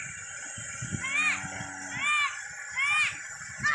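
A child's high-pitched voice calling four times in short rising-and-falling cries, about a second apart.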